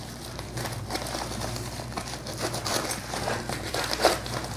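Plastic parcel wrapping crinkling and rustling in small, irregular crackles as it is handled and picked at with a utility knife, with one louder crackle near the end.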